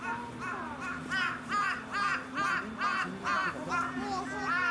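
A crow cawing over and over in a quick series of about two or three calls a second, fainter at first and louder from about a second in.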